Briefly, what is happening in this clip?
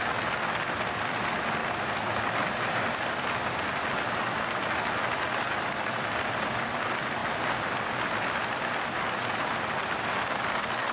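Cessna 182 Skylane in flight, heard from inside the cockpit: the single piston engine, propeller and rushing air make a steady, even drone that stays constant throughout.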